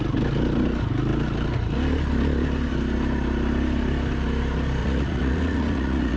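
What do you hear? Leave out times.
KTM dirt bike engine running continuously under way, its pitch rising and falling several times with throttle and gear changes.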